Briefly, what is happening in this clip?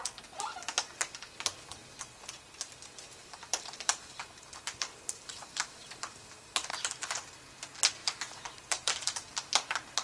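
Yellow-tailed black cockatoos feeding in a tree, their beaks cracking and snapping at twigs and seed pods.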